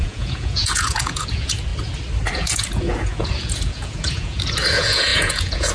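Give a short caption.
Close-up chewing and wet mouth sounds of a person eating spicy papaya salad with rice noodles and blood cockles, with irregular smacks and clicks.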